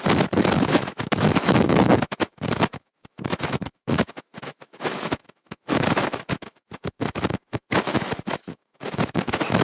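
Loud bursts of harsh, hissing noise that start and stop in the rhythm of talk, with short silent gaps between them and no words to be made out: a preacher's voice garbled into noise by a fault in the recording.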